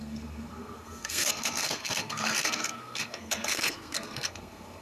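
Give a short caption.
Handling noise from the phone.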